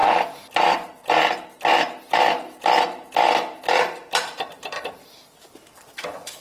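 Hydraulic shop press being pumped to press a new output-shaft bearing into its housing. It makes a rhythmic stroke sound about twice a second for about four seconds, then a sharp click and a few light clicks as the pumping stops.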